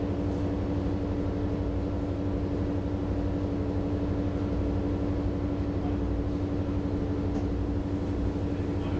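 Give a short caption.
Steady hum inside the cabin of a New Flyer XDE40 diesel-electric hybrid bus standing still, its Cummins L9 diesel engine idling.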